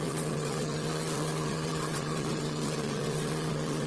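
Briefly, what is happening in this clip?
Two LHB passenger trains running side by side at speed, heard from the open door of one coach: a loud, steady rolling noise of wheels on rails and rushing air, with a constant low hum.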